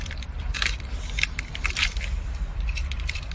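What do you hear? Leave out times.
Close eating sounds of someone biting and chewing cooked razor clams and shrimp from their shells: many short, sharp crackles and crunches, irregularly spaced, over a steady low rumble.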